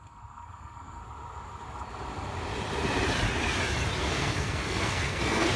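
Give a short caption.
Passenger train of single-deck coaches approaching and passing at speed. A rushing sound of wheels on rail builds up.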